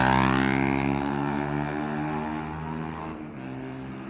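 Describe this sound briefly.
Motorcycle engine and road noise while riding in city traffic.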